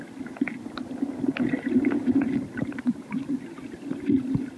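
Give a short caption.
Flowing river water heard underwater through a submerged waterproof case: a steady, muffled low rumble and gurgle, with scattered sharp clicks and ticks throughout.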